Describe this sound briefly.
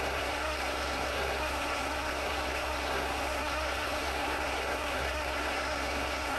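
AUTOOMMO cordless tire inflator's small electric compressor running at a steady pitch, pumping up a flat motorcycle front tire while the pressure climbs.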